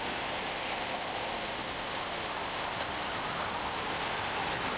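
Interstate traffic passing at speed: a steady rush of tyre and wind noise that swells as vehicles go by near the start and again about three and a half seconds in.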